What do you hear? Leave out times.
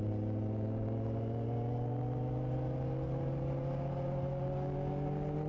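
Kawasaki Z1000's inline-four engine pulling under throttle.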